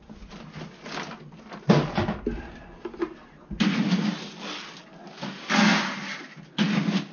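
Chicken feed pellets and their plastic containers being handled, making rustling, clattering noise in several loud bursts. There is a sharp knock about one and a half seconds in.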